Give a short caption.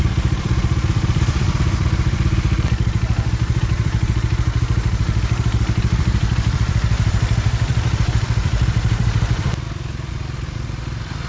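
Motorcycle engines idling in stopped traffic, a steady low rumble.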